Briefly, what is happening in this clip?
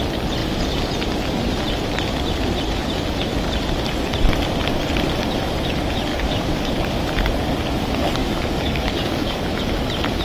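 Steady rain falling on open water and riverbank grass.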